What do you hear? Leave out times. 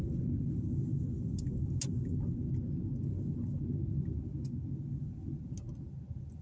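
Car driving at low speed.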